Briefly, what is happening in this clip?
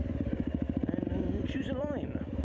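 Dirt bike engine running on a rough forest trail, with a steady pulsing note that carries through the whole stretch.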